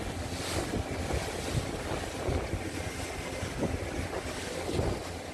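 Motorboat under way, its engine running steadily, with water splashing against the hull and wind buffeting the microphone.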